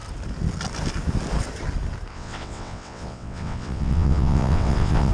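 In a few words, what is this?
wind noise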